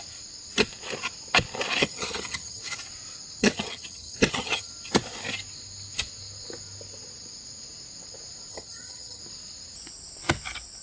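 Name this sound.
insects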